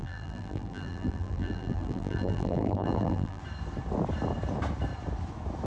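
CSX ES44AC-H diesel locomotive approaching on the bridge, its engine rumble growing louder. A high ringing tone repeats steadily about every half second to a second, typical of a locomotive bell.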